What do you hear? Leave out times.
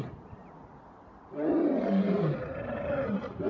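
Male lion roaring: three deep, loud roars.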